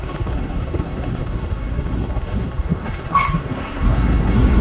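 Diesel engine of a Mitsubishi light truck loaded with sugarcane, running at low speed as the truck creeps forward, with a short high squeak about three seconds in. Near the end the engine gets louder as it is given more throttle.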